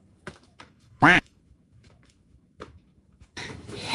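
A single short duck quack about a second in, with only a few faint clicks around it.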